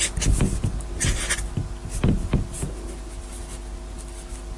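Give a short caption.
Marker pen writing digits, short irregular scratchy strokes on the board one after another.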